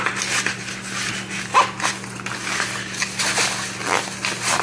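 A nylon zippered gear pouch being handled and zipped shut: soft rustling with a few short zipper rasps, the clearest about two seconds in.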